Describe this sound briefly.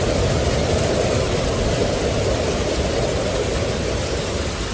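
Steady rain with a low thunder rumble beneath it.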